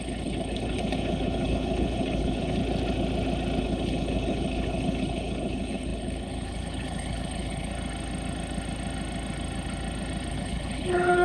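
Diesel locomotive running with a steady drone in a rail yard, then sounding its horn once near the end: a single note lasting about a second and a half.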